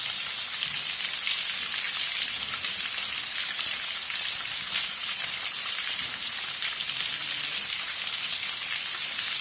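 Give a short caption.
Water dripping and trickling from a cave ceiling onto wet rock: a dense, steady patter of many drops, like rain.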